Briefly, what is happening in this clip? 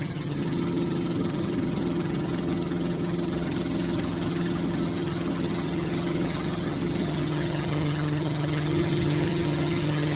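Small boat's engine running steadily under way across floodwater.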